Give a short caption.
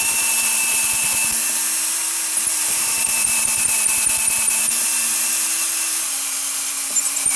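Cordless drill boring a hole into a wooden frame. After a couple of short starts, the motor runs steadily and shifts pitch a few times as the pressure changes.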